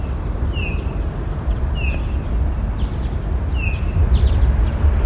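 A small bird giving short, downward-slurred call notes, one every second or two, faint over a low rumble that grows slightly louder toward the end.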